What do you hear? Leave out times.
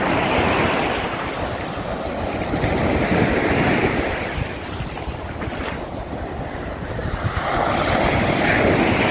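Small surf breaking and washing up a sandy beach.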